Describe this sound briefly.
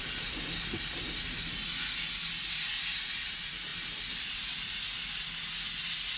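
Compressed air hissing steadily from an air chuck at light trigger pressure, blowing cleaner residue and debris out of radiator fins.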